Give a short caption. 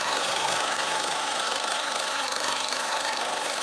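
Philips MP 1002 CA paraffin-fired Stirling engine generating set running steadily during its shutdown.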